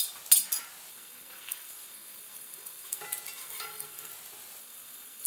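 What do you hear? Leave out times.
Semolina pancakes sizzling in hot oil in a cast-iron frying pan, a steady frying hiss.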